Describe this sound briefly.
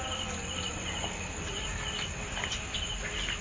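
Night insect chorus: a steady high shrill from insects, with crickets chirping in short repeated bursts over it.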